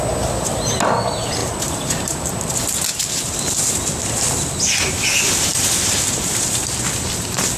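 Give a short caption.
A bearded axe with a hickory handle strikes a wooden stump target and sticks in it.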